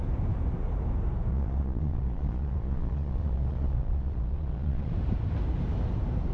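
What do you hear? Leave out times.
Steady low rumble of wind and road noise from a moving car.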